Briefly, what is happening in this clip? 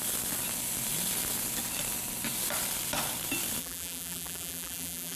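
Chopped red onion sizzling in hot oil in a stainless steel frying pan as it is sautéed toward caramelizing, stirred with a metal slotted spoon.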